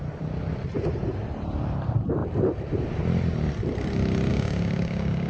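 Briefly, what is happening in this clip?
Elstar Tank 250cc quad bike's engine running as it is ridden.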